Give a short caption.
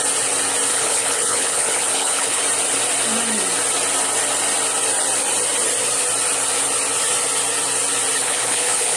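Handheld hair dryer running steadily: an even rush of blown air with a steady motor hum, unchanging throughout.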